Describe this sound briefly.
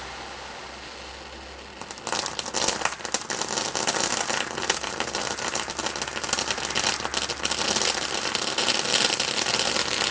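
Diamond Tropical Fire firework fountain burning: a steady hiss of spraying sparks.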